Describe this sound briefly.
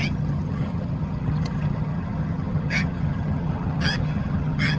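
A bird calling over the river.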